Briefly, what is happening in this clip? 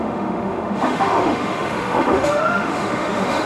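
JR West 201 series electric train running, heard from on board as it picks up speed after departing a station. The steady whine of its chopper control sits under a motor tone that slowly rises and a few sharp rail clicks, and the sound grows slowly louder.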